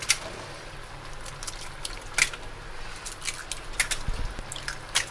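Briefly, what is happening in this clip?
Shelled, thawed eggs being dropped into a stainless-steel bowl and squished and stirred by hand: irregular small sharp clicks and wet squishing.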